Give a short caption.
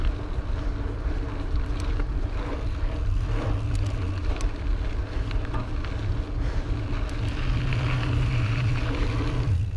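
Pivot Mach 429 Carbon mountain bike rolling fast over a dirt singletrack: tyre noise on the dirt and heavy wind buffeting on the microphone.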